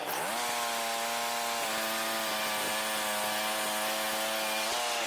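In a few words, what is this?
sawmill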